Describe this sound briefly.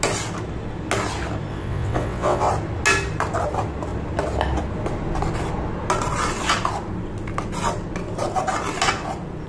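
A long metal spoon scraping and clinking against the sides and bottom of a metal kadai while stirring tomato pickle paste.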